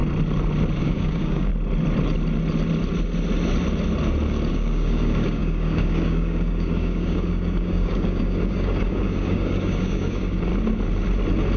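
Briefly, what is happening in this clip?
Briggs & Stratton LO206 four-stroke single-cylinder kart engine running hard at racing speed, heard from on board the kart.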